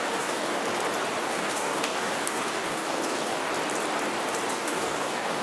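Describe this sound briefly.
Steady rain splashing onto wet ground and shallow puddles, with now and then a single close drop ticking sharply.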